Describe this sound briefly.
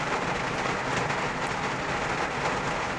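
Steady rain falling on a car's roof and windshield, heard from inside the cabin as an even patter with faint scattered drop taps.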